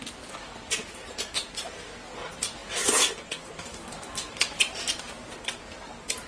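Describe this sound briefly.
Scattered light clinks and taps of chopsticks and dishware against a metal serving platter as noodles and steamed buns are handled, with mouth sounds of eating.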